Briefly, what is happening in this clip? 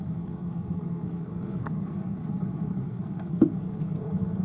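Steady low rumble that grows a little louder.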